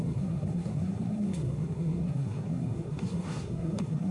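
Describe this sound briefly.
Steady low rumble heard from inside the passenger car of a Sapsan (Siemens Velaro RUS) high-speed electric train running at about 230 km/h, with a few faint light ticks scattered through it.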